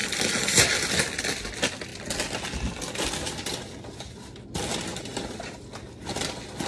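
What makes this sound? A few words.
plastic bag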